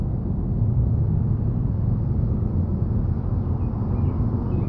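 Steady low outdoor rumble, with a few faint short chirps about four seconds in.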